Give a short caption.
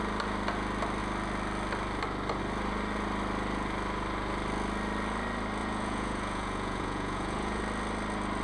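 Chainsaw mill's engine running at a steady speed.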